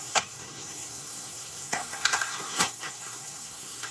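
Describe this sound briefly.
Kitchen tap running into a stainless steel sink as dishes are rinsed.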